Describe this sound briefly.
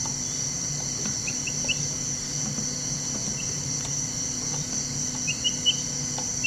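A steady high cricket trill with a low hum beneath it, broken by short, high peeps from Brahma chicks that come singly or in quick pairs a few times.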